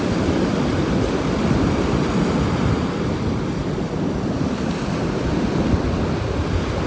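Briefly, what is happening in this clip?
Ocean surf washing onto the beach: a steady rush of waves that swells and eases, with some wind on the microphone.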